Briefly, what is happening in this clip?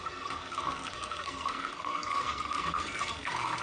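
Water trickling and splashing as it pours from the pot-shaped spouts of a tiered tabletop fountain into its basins.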